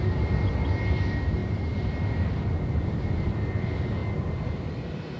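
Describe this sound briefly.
Airbus A320-232 turbofan engines (IAE V2500) at taxi power as the airliner rolls onto the runway: a low rumble with a thin, steady high whine.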